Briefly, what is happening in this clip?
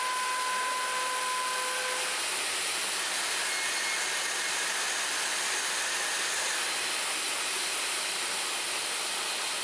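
Radial drill machine running: a loud, steady mechanical hiss.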